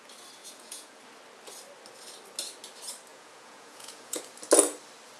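Chain nose pliers working copper wire: a series of small metallic clicks and scrapes as the jaws grip and bend the wire, ending in a louder ringing metal clink about four and a half seconds in.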